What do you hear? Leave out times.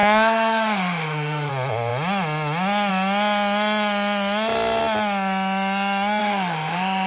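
Stihl chainsaw cutting through a shagbark hickory trunk at full throttle.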